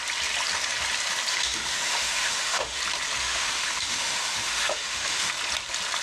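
Beef short ribs and chopped nopales sizzling in a hot pot while being stirred, with a steady frying hiss. Short clicks and scrapes of the stirring utensil against the pot come about once a second.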